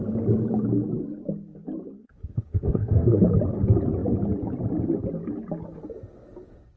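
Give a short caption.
Scuba diver breathing through a regulator underwater.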